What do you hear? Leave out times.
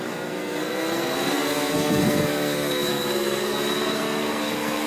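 Paramotor engine and propeller droning steadily as the powered paraglider flies over.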